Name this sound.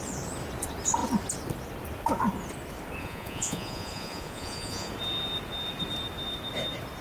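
birds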